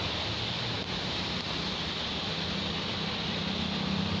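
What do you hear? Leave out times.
Steady hiss of rain falling, over the low hum of light traffic moving on the wet road.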